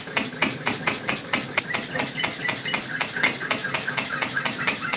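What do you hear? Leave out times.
Handmade glass model steam engine running.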